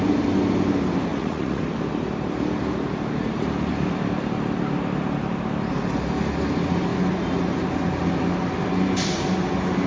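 Steady low engine rumble with a few faint steady tones, and a short hiss about eight and a half seconds in.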